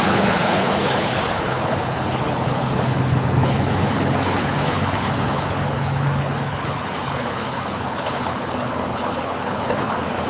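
Front-loader garbage truck's diesel engine running steadily as the truck drives slowly up to a dumpster.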